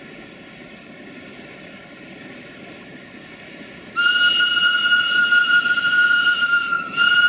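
A Class 60 (060-DA / LDE2100) diesel-electric locomotive approaches with its engine running. About three and a half seconds in it sounds a loud, single-pitched warning whistle for roughly three seconds, broken briefly just before it ends.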